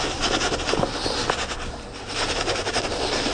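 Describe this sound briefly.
Bristle brush scrubbing a white leather sneaker with soap lather in fast, rhythmic back-and-forth strokes.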